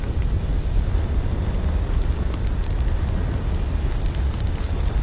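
Steady low rumble of wind buffeting an outdoor microphone, with faint scattered crackles.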